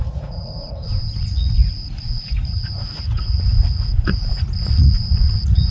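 An insect trilling on one high, steady pitch, in stretches a fraction of a second to a second long broken by short gaps, over a low rumble.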